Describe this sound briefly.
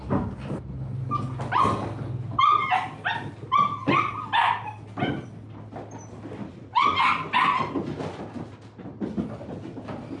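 Puppies barking and yipping in play, in several flurries of short, sharp, high barks.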